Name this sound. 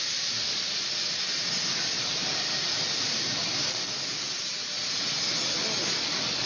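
shrink wrapper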